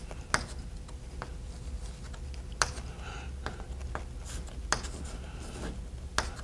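Chalk writing on a blackboard: faint scratching strokes, broken by several sharp taps as the chalk strikes the board.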